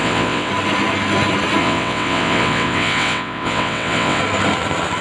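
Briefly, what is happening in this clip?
Bandsaw running with its blade cutting lengthwise through a thick wooden block: a loud, steady rasp of blade through wood.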